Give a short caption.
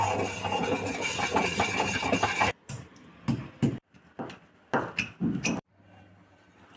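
Kitchen work sounds: a metal spoon clinking and scraping as it stirs milk in a steel pan.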